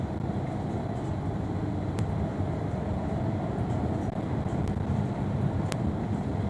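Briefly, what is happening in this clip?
Transjakarta city bus in motion, heard from inside the cabin: a steady engine and road rumble.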